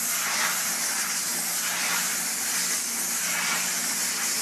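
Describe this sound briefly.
Pressure washer spraying water onto a screen-printing screen's mesh to strip the softened emulsion: a loud, steady hiss of the jet over a steady hum.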